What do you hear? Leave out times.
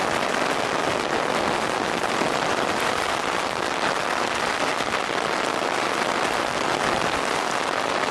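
Steady rain falling on wet pavement and drumming on an umbrella held over the microphone: a dense, even patter of drops with no let-up.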